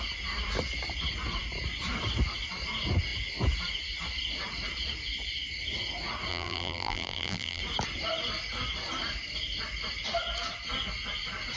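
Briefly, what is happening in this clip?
Night chorus of crickets and other insects: a steady, high, pulsing chirring at several pitches at once.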